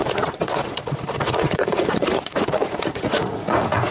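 Metal hand tools (pliers, wrenches, screwdrivers, a hammer) being put back into a leather tool pouch: irregular clinks and knocks of steel on steel, with softer rubbing of tools sliding into the leather pockets.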